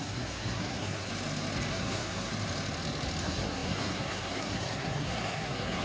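Kubota farm tractor's diesel engine running steadily as the tractor drives up a grassy slope and passes close by.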